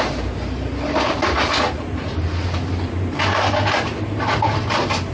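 Four short bursts of rapid clicking and rattling from tools and metal hardware being handled at the back of the TV, over a faint low steady hum.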